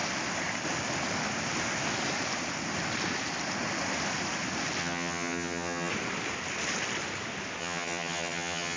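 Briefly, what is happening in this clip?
A river swollen in flood, rushing and churning through a concrete weir and down its channel: a steady, loud rush of water.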